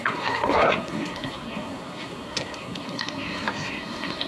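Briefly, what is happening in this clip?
Creamy chicken salad filling being stirred in a bowl.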